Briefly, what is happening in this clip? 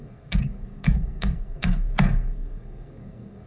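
Keys of a Commodore 64 keyboard being typed, a string of separate clacks at uneven intervals.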